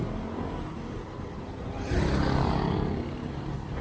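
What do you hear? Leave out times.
Road noise from a moving scooter in city traffic: a steady low rumble of wind and engine. Other vehicles pass close by.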